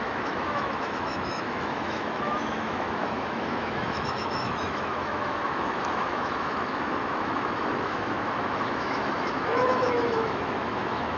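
Red-wattled lapwing calling in short bursts of rapid, sharp notes, about three times, over a steady background noise; the lapwing is calling in alarm, which the uploader takes for defence of a nest nearby.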